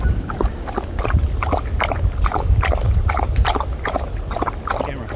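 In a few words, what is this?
dog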